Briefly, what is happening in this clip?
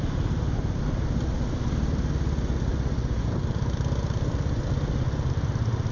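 Royal Enfield Classic 350's single-cylinder engine running steadily at cruising speed, heard from the rider's seat together with the rush of the ride.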